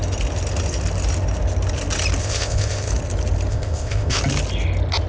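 Distant diesel freight locomotives running at low speed, a steady low rumble. A knock sounds about three-quarters of the way through, and a short rustling noise comes near the end.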